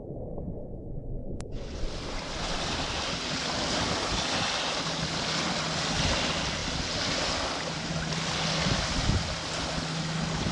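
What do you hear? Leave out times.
Muffled low rumble of wind and choppy water on the microphone.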